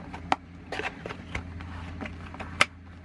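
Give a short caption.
Cardboard box and its paper inner flaps being opened by hand: scattered short rustles and clicks.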